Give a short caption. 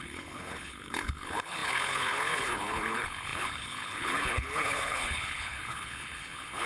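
Dirt bike engine ridden hard, its pitch rising and falling over and over as the throttle is worked through corners and jumps, under heavy wind noise on the helmet-mounted microphone.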